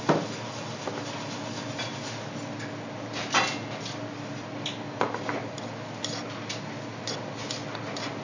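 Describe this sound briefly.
Scattered light clinks and taps of dishes and utensils, a dozen or so at irregular intervals.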